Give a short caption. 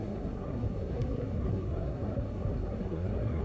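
Steady low rumble of wind on the microphone and tyres rolling on the trail from a mountain bike on the move, with three faint clicks.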